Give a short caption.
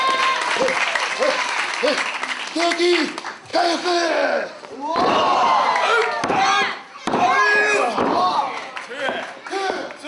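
Voices shouting and calling out over a wrestling match, with a few sudden heavy thuds of bodies slamming onto the wrestling ring mat.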